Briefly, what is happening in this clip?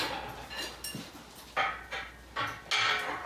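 Metal clinks, knocks and rattles as an engine hanging from a shop engine hoist is lowered and guided onto its mounts in the truck frame.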